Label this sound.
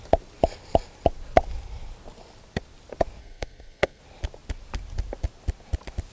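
massage slaps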